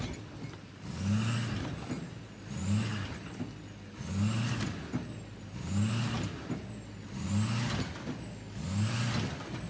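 Pickup truck engine revving in short repeated bursts, about every one and a half seconds, as the truck is jerked forward against a tow strap to pull out a tree stump. A faint high whine rises and falls with each rev.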